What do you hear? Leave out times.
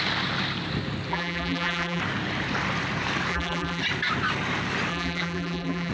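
Steady drone of a boat's engine under wind buffeting the microphone and the wash of the sea.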